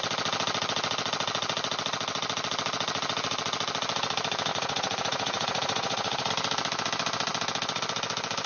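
Gas-blowback airsoft G36 running on an external CO2 line, firing full-auto in one long unbroken burst: a fast, steady rattle of shots that cuts off suddenly near the end. It is loud.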